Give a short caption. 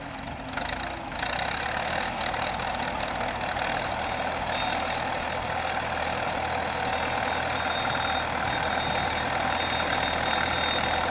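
Vintage tractor engine running steadily while towing a reaper-binder, with the binder's cutter and mechanism clattering over it. The sound grows steadily louder.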